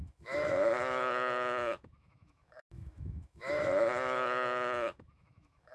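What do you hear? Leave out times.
Sheep bleating.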